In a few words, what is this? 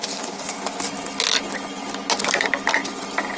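bottles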